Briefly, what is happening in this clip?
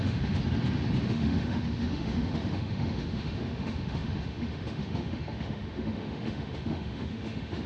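Express train passenger coaches rolling past at speed, their wheels clicking over the rail joints.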